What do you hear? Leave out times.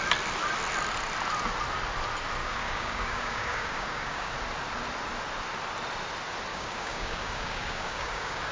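Outdoor air and a fat-tire e-bike riding away across grass, heard from a distance as an even, faint hiss.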